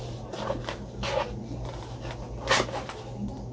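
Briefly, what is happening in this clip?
Scattered light knocks, clicks and rustling from costume armor pieces and prop weapons being handled and posed with.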